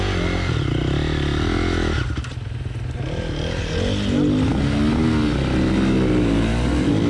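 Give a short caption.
Enduro motorcycle engine revved hard, its pitch rising and falling again and again.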